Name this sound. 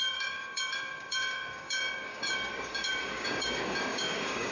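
crossing bell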